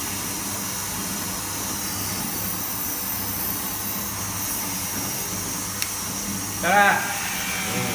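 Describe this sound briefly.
HCD-2A bottle flame treatment machine running with a steady hum and a constant hiss.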